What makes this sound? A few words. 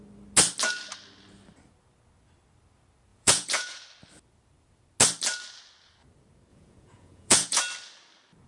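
air rifle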